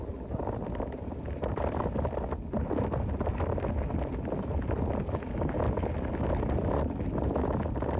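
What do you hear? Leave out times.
Mountain bike riding fast down a rough dirt trail: tyres rolling and crunching over the ground, with the bike rattling and clattering over bumps.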